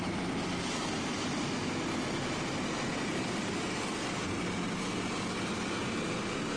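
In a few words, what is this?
construction machine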